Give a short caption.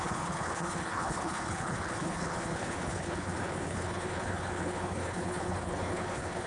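Cheerson CX-20 quadcopter's electric motors and propellers in flight, heard from the drone's own camera.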